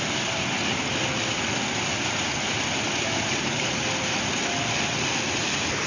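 A river in flood: muddy floodwater rushing and churning over and around boulders, a loud, steady noise of rushing water with no breaks.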